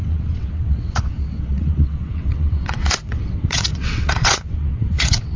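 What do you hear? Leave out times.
Sharp plastic clicks and snaps from an Academy FNS-9 airsoft pistol's mechanism, about two dozen at uneven intervals, some in quick pairs.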